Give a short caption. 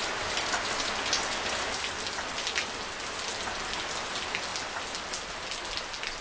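Heavy rain falling on garden foliage and the ground.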